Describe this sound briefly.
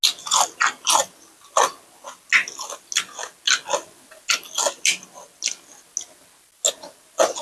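Close-miked mouth sounds of someone eating a papaya salad and raw greens: irregular wet smacks and crunches, with short pauses between mouthfuls.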